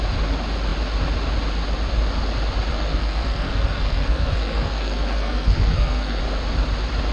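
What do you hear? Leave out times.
Steady background noise: an even hiss with a low hum underneath, unchanging throughout and with no distinct events.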